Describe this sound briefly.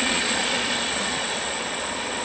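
Double-deck Vivalto regional passenger train running through the station, its wheels rumbling on the rails.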